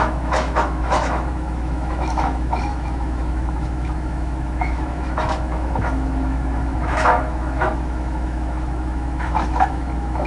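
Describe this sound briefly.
Excavator engine running with a steady low hum, with irregular short knocks and scrapes as its bucket digs through wet soil and stones.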